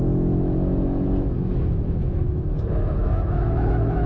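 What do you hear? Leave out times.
Audi RS3's 2.5-litre five-cylinder engine driven hard on a race track, its pitch climbing through each gear and dropping back at the shifts several times.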